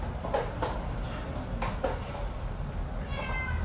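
A small pet gives one brief, high-pitched whining cry about three seconds in. Earlier there are a few sharp knocks, the loudest about half a second and two seconds in.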